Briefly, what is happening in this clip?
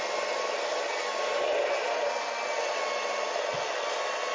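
Motorized 1:4-scale Haynes Porsche flat-six plastic model engine running steadily: its small electric motor drives the plastic pistons, valves and gears with an even mechanical whir and a faint hum underneath.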